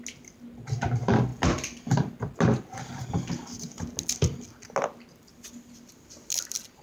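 A plastic water bottle being picked up and handled, with scattered knocks and a few sharp clicks as its cap is opened, then drinking from it near the end.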